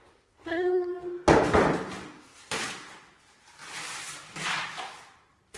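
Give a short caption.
A clapperboard's box being slid open and handled: repeated rubbing and scraping of the packaging.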